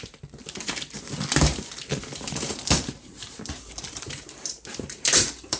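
A knife slitting the packing tape along the seam of a cardboard shipping box, then the cardboard flaps being pulled open: a run of scraping and crinkling with three louder bursts.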